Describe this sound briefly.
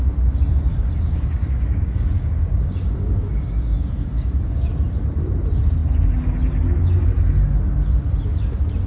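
Small birds chirping and twittering, busiest through the first two-thirds, over a steady low rumble of the surrounding city.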